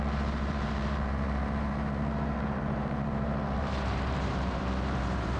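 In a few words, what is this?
paramotor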